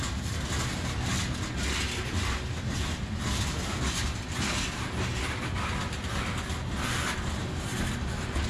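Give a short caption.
Freight train cars rolling past up close: a steady, heavy rumble of steel wheels on the rails.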